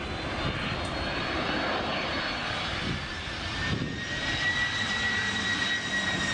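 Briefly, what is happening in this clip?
Boeing 767-300 twin-engine jet airliners on final approach, passing low overhead with steady engine noise. The first one's whine falls in pitch as it goes over.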